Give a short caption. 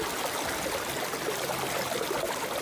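River water running.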